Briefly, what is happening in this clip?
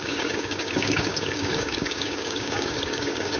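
A steady watery hiss with faint scattered pops, from liquid in the curry pot or water being added.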